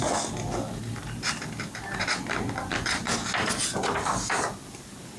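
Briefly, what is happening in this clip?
A sheet of paper on a clipboard being lifted and turned over.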